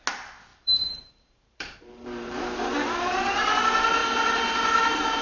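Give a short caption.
Comfee vertical slow juicer being switched on: a few short knocks.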